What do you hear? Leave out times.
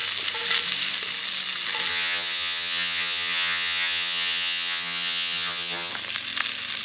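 Broccoli and carrots frying in a cast-iron skillet over a campfire, with chicken on the grill grate: a steady sizzle throughout.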